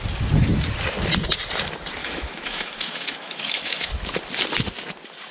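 Dry flax stalks and leaves rustling and crackling as they are handled and pulled from the bush. There are a few sharp cracks, about a second in and again near the end, and low wind buffeting on the microphone.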